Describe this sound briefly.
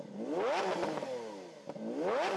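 Lamborghini Aventador LP760-4 Dragon Edition's 6.5-litre V12 starting: a short starter whine.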